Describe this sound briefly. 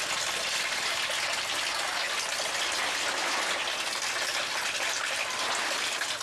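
Tap water running from a wall faucet into a plastic basin.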